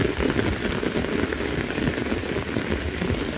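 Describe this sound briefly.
Very heavy rain falling steadily, an even, unbroken hiss of drops.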